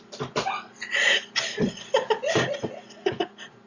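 Young women laughing in short, breathy, stop-start bursts.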